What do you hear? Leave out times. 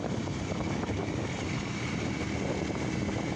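Heavy wind rushing over the microphone of a moving vehicle, with the vehicle's engine running steadily underneath.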